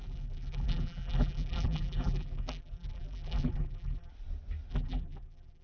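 Camera being handled and moved: a run of irregular knocks and bumps over a low rumble.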